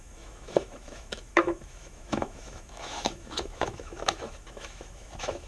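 A small cardboard box being opened by hand: fingernails picking at the seal, then the end flap pulled open. Irregular clicks, crinkles and taps of the cardboard.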